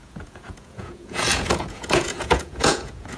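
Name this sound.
scissors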